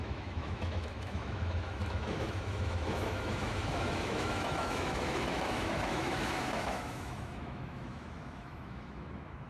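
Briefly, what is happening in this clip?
Nishitetsu 600 series electric train crossing a bridge, growing steadily louder as it approaches, its wheels clattering over rail joints with a steady high whine.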